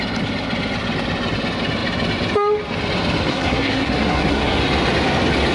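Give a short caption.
Two 060-DA diesel-electric locomotives with Sulzer engines running as they come up and pass close by, the engine sound building steadily.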